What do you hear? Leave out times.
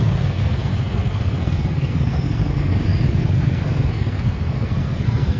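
Engines of several scooters and small motorcycles riding slowly past at close range, a loud, steady low engine sound.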